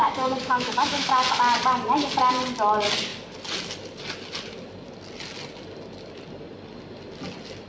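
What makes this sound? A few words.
piping bag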